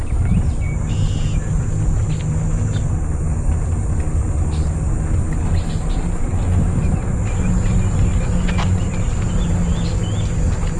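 Wind rumbling on the microphone of a moving camera during an outdoor ride, with a steady high-pitched insect drone over it and a couple of faint clicks.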